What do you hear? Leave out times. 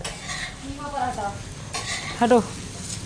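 A spoon stirring and scraping food in a frying pan, several sharp scrapes and knocks over a light sizzle of frying.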